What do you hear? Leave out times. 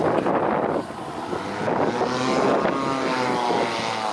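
Christy 7186 FC hovercraft running, the drone of its 160 hp thrust engine and ducted propeller rising and falling in pitch several times. Short rushes of noise cut across it now and then.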